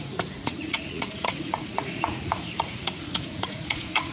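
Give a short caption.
Wooden pestle pounding in a wooden mortar, crushing chillies and salt into a wet paste.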